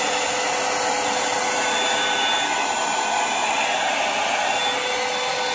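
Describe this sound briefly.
Revlon One-Step Hair Dryer and Volumizer, a hot-air brush, running continuously: a rush of blown air with a steady motor whine.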